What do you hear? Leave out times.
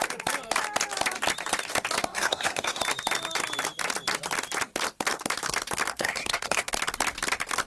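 A small group of people applauding with hand claps, with voices calling out over the clapping.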